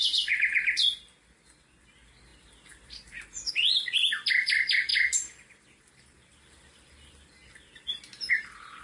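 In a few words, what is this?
bird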